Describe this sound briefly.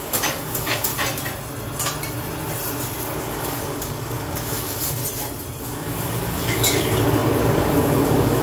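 Coal forge fire under forced air from its blower.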